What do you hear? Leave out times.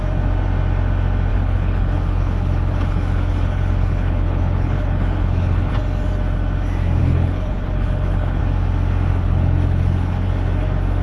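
Kubota KX040 mini excavator's diesel engine running steadily while its bucket digs into the soil. The engine note swells briefly a few times as the arm works.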